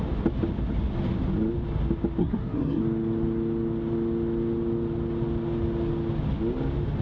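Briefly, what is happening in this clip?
MINI hatchback's engine heard from inside the cabin on a track lap, over steady road and tyre noise.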